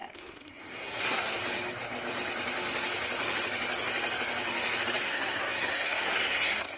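Corded rotary buffer with a wool pad spinning against fibreglass gelcoat, cutting oxidation with buffing compound: a loud steady rushing whir over the motor's hum. It swells about a second in and drops back sharply near the end.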